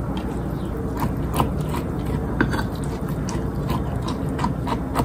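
A clear plastic spoon stirs rice koji, salt and water in a glass measuring cup, making soft, irregular wet crunching with light clicks of the spoon.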